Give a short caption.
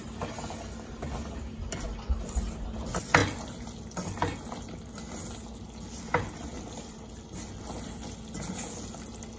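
A wooden spatula stirring fried shakarpara pieces through thick sugar syrup in a stainless steel saucepan, scraping and clacking against the pan, with a sharp knock now and then.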